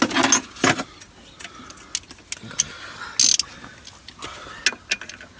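A socket ratchet clicking in short spells, with metal tools knocking, while the 12 mm nut on a newly fitted starter motor's ground wire is worked on.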